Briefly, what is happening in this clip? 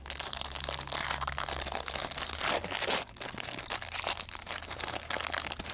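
Foil trading-card pack wrapper being torn open and crinkled by hand.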